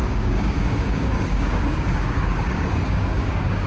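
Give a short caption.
Steady low outdoor rumble that slowly fades.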